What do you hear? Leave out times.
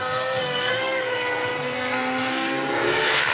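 Align T-Rex 700 radio-controlled helicopter flying.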